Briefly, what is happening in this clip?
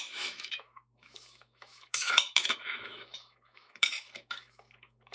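Metal knife and fork clinking and scraping on a ceramic plate while cutting and spearing food: a series of sharp, irregularly spaced clinks.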